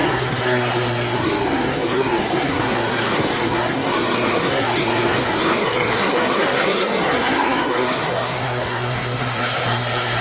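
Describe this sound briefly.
V8 diesel-electric locomotive DBR 1254 running under load as it hauls a train of vintage carriages, a steady engine note over the rumble of the carriages' wheels on the rails.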